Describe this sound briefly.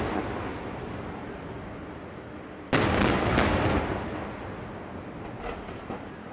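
Aerial fireworks shells bursting.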